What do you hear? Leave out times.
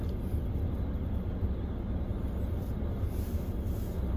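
Steady low rumble of a car idling, heard from inside the cabin while stopped at a light.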